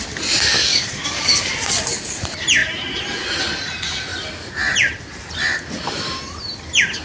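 Birds calling, with a sharp downward-sweeping call repeated three times about two seconds apart among smaller chirps. A single sharp click comes about half a second in.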